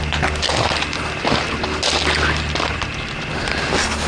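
Footsteps crunching on loose, rounded pea gravel, several uneven steps.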